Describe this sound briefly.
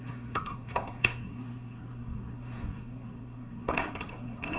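Light clicks and clacks of small hard objects being handled.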